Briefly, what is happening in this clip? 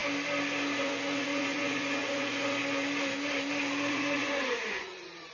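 Blender motor running at a steady pitch, blending a thick raw-cashew vegan cheese sauce.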